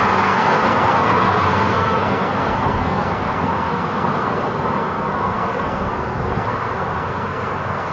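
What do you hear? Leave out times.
DE 520 diesel-electric locomotive hauling a two-coach train at low speed, its engine giving a steady low drone.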